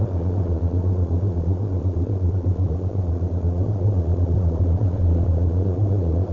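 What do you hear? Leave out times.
Steady low rumble with a constant low hum underneath: outdoor background noise with no distinct event.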